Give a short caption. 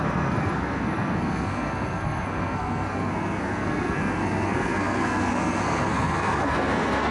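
Airbus A319 jet airliner on final approach, its engines at low approach power.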